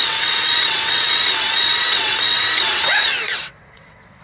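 Motor of a powered grease gun whirring for about four seconds as it pumps fresh grease through a grease nipple into a linkage joint, pushing out the old grease. It winds up at the start, wavers a little in pitch under load, and cuts off with a short falling whine.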